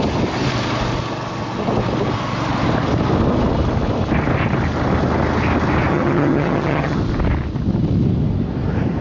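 Loud wind buffeting on the microphone of a moving motorcycle, with the bike's engine running underneath. The sound cuts out suddenly just before the end.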